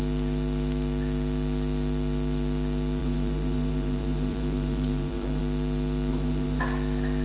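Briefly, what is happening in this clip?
Steady electrical mains hum: a constant low buzz with a stack of even overtones and no change in level.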